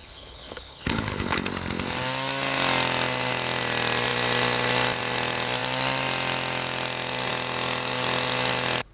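Petrol brush cutter's small engine starting about half a second in, then revving up and running at a steady high speed. The sound cuts off suddenly near the end.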